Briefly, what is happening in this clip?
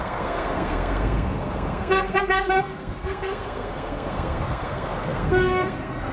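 Truck horns sounded over and over in short toots and longer blasts as lorry tractor units drive by, over the running of their diesel engines.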